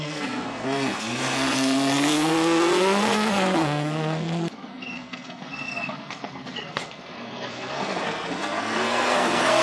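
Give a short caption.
Rally cars at full throttle on a gravel stage.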